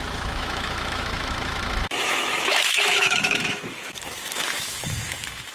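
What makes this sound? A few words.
crushing packaging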